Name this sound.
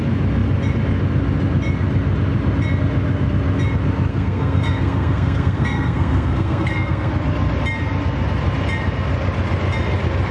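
model train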